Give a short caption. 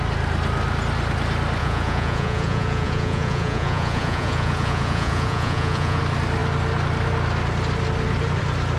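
Deutz D 5206 tractor's air-cooled three-cylinder diesel running steadily, heard from the driver's cab.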